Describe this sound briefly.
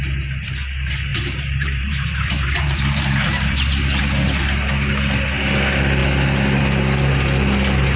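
A motor vehicle's engine runs steadily as a low hum, with irregular clicks and rattles from a hand trolley loaded with boards being pushed over rough asphalt.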